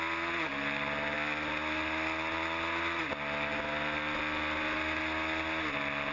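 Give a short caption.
Kawasaki parallel-twin race motorcycle engine heard on board at full throttle.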